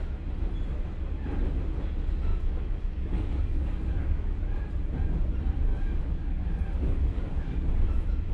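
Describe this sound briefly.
Cabin running sound of a JR West KiHa 47 diesel railcar with a Komatsu engine and KTF3335A transmission: a steady low rumble of engine and wheels on rail, with scattered clicks and knocks from the track, at about 47 km/h.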